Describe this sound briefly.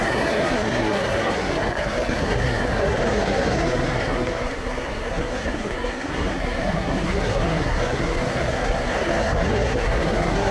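Sea waves surging and breaking over a rocky shoreline.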